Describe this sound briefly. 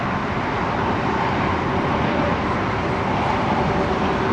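Radio-controlled racing boats running at full speed around the course, a steady motor sound with faint shifting tones over a noise of spray and water.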